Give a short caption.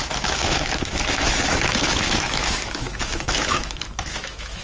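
Newspaper wrapping and plastic bubble wrap being torn open and unwrapped by hand: continuous crinkling and rustling, with a few sharp cracks along the way.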